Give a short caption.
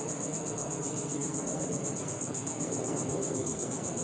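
A steady, high-pitched chorus of insects buzzing with a fast even pulse, over a faint low background hum.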